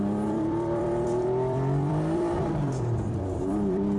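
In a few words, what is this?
car engine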